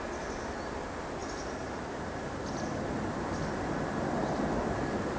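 Boeing 767-300's twin turbofan engines heard as a steady, distant rumble and hiss as the airliner climbs away after takeoff. A few faint short high chirps come about once a second over it.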